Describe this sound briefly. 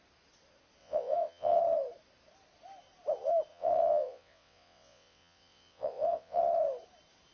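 Spotted dove (tekukur) cooing.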